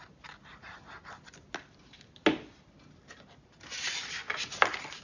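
Tombow tape runner rolling adhesive along the edges of a piece of cardstock, with light repeated strokes and a sharp tap. Near the end comes a louder rustling scrape of the cardstock being handled.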